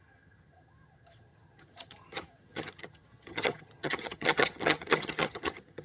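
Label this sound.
taps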